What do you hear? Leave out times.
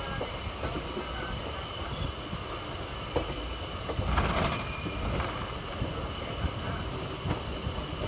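ICF passenger coaches of an express train running on the track, with steady rumbling and the clickety-clack of wheels over rail joints.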